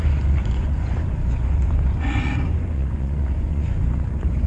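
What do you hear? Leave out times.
Steady low hum of the fishing boat's engine running.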